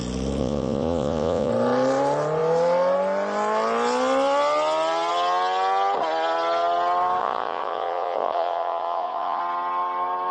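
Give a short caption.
Sport motorcycle engine rumbling low.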